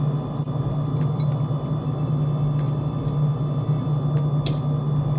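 Steady low hum with a faint high whine above it, and a brief soft rustle about five seconds in.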